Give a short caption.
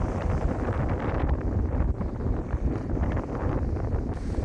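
Strong gusty wind buffeting the microphone, over storm-driven waves crashing and splashing against a concrete seawall.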